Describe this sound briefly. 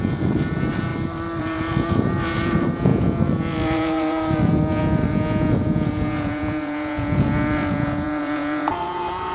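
OS 160 two-stroke glow engine of a model aerobatic airplane running in flight.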